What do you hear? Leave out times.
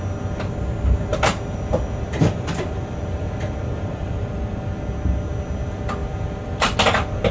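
Freight locomotive cab: a steady rumble and mechanical hum with constant whining tones as the train rolls slowly.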